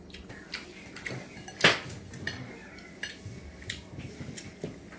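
Scattered clinks and taps of dishes and utensils, with one sharp, loud clink about two seconds in.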